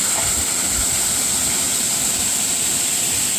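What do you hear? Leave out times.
Steady outdoor ambient hiss: an even rushing noise with a constant high-pitched band on top, unchanging throughout.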